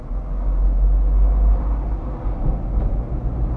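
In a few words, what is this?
car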